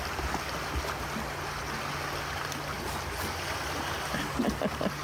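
Steady wash of water around a fishing boat, with a low steady hum underneath and a few short, soft sounds near the end.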